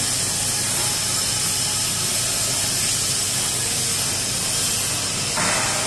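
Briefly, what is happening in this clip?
Steady high hiss of workshop background noise.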